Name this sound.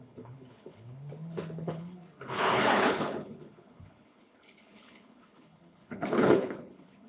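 toolbox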